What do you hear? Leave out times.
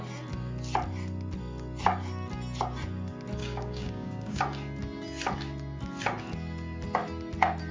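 Knife chopping on a cutting board.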